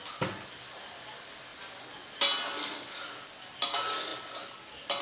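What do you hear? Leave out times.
Metal spatula knocking and scraping against an aluminium wok while turning frying fish: about seven clanks.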